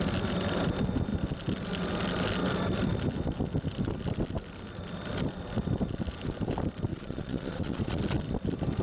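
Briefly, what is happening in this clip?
Eglide electric skateboard rolling over pavement, heard from a camera mounted on the deck: a steady rumble and clatter of the wheels on asphalt, with the electric motor's whine swelling and fading and some wind on the microphone.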